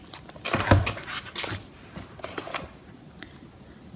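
Soft rustles and taps from hands handling a leather traveler's notebook cover and its paper inserts as it is closed and turned over: a cluster of handling noises about a second in, a shorter one past the middle, and a faint tick near the end.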